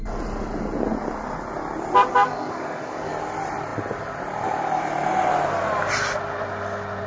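Car horn giving two short toots in quick succession, over a vehicle engine running, which swells louder about four and a half seconds in.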